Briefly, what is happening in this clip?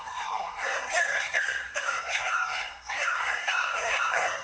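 A Belgian Malinois barking and whining in quick repeated calls.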